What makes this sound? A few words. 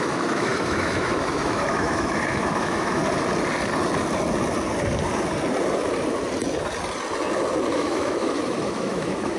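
longboard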